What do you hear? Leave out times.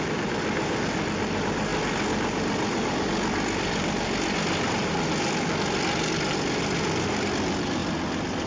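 ALCO diesel locomotive engine running loud and steady under heavy power, as the locomotive hauls a passenger train toward the listener.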